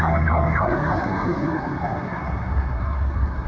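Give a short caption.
Emergency vehicle siren going by on the road.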